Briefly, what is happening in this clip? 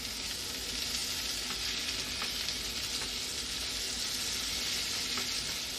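Tomato wedges and sliced onions sizzling in hot oil in a stainless-steel kadhai while being stirred with a spatula, with a few faint scrapes and taps.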